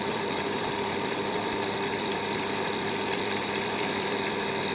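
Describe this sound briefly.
Wood lathe motor running at a steady speed with a constant whine, as a turning tool cuts the spinning crayon-wax bowl.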